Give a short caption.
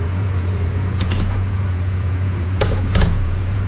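A few sharp clicks and knocks as the hard plastic frame and prop guards of an FPV drone are handled and set down on a cutting mat.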